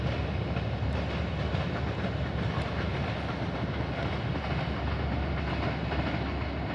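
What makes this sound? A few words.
train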